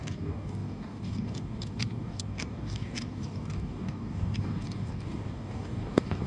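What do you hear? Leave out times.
A cat crunching dry food, a quick irregular run of small crunches.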